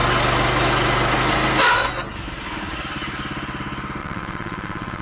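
Woodland Mills HM122 bandsaw mill's 7 hp engine running fast, driving the band blade. About one and a half seconds in, a brief harsh burst as the blade strikes the log guide. The engine then drops to a lower, evenly pulsing idle.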